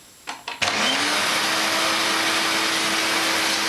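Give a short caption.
A scatter of clicks and knocks.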